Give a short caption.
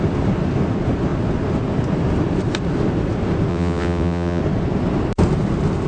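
Steady low rushing noise inside an airliner's passenger cabin, the engine and air noise heard from a seat, with a few faint ticks.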